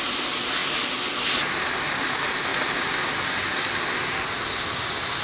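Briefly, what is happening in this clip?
Churro dough frying in hot oil in a pan over medium heat: a steady sizzling hiss of bubbling oil.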